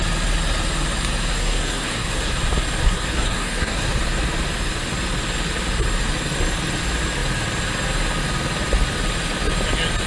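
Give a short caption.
Helicopter running on the landing pad with its main rotor turning, heard from inside the cabin.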